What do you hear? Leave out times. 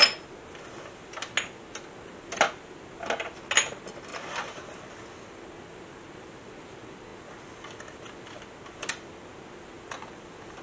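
Spice jars and a turntable spice rack being handled.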